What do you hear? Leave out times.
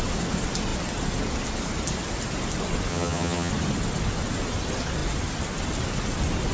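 Steady rain with low, rolling rumbles of thunder.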